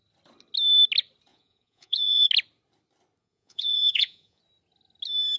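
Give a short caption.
A caged prenjak kepala merah, a small grey songbird with a rufous head, calling.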